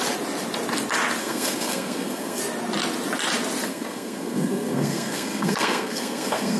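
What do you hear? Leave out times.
Paper picture cutouts rustling as they are handled and pressed onto a wall board by hand, with a few sharp taps.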